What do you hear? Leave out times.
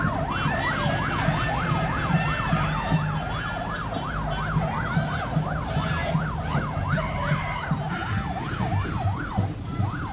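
Emergency-vehicle siren sounding a rapid rising-and-falling yelp, over a steady low rumble.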